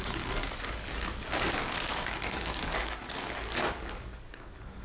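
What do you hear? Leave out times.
A large clear plastic sheet being pulled off a bed and bunched up.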